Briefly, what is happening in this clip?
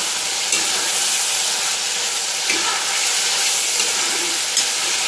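Chicken and onions sizzling in a cast-iron kadai, with a spatula scraping and clicking against the pan as it is stirred.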